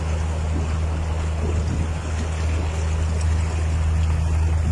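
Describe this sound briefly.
A steady low engine-like hum runs under wind and water noise on a small sailboat under way.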